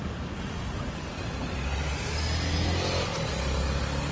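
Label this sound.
traffic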